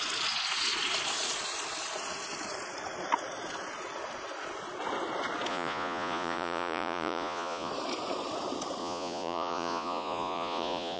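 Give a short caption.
A rocky stream running and trickling, a steady rush of water that grows louder at times.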